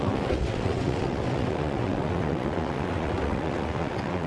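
Steady ocean surf washing against rocks, with wind rumbling on the microphone.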